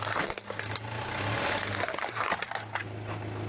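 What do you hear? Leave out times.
A car's tyre rolling over plastic toys and crushing them: about five bursts of cracking and crunching plastic, with the car's engine idling steadily between them.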